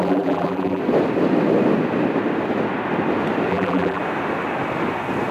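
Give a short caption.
Strong, gusty wind buffeting the microphone, over the steady jet noise of an Airbus A380's four engines on the runway.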